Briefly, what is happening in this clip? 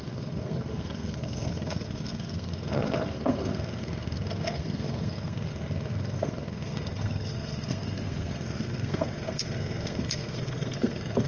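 A steady low engine hum.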